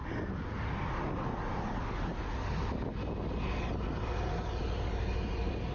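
Steady loud wind rumble buffeting the microphone of a handlebar camera on a road bicycle in motion.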